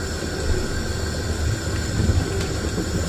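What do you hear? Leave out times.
Pot of red tomato and fish broth boiling, a low steady hiss with a few faint ticks.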